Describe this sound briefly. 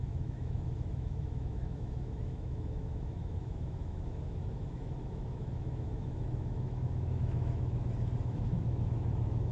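Heavy diesel engines running in a low, steady rumble.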